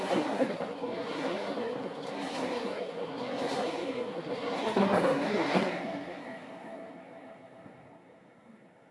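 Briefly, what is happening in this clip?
A DB Intercity 2 double-deck train passing through without stopping: its running noise builds and holds.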